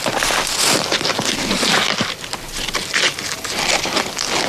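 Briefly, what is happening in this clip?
Axe chopping into a standing Siberian pine trunk.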